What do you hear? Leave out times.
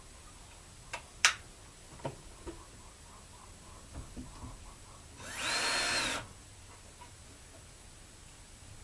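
Ryobi drill driving Phillips screws into wood, running in four short bursts.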